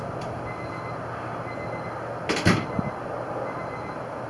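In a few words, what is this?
door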